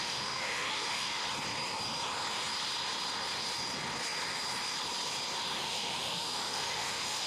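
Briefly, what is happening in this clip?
Fixed-wing aircraft engine running steadily at close range, a continuous rushing noise with a high, steady whine over it.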